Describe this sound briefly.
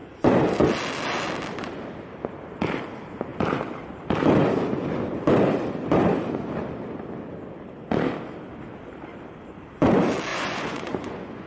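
'Dancing Dolphins' consumer aerial firework going off shot after shot.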